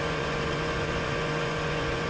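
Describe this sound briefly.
Triumph Street Triple RS's 765 cc inline three-cylinder engine through its stock exhaust, heard onboard while riding.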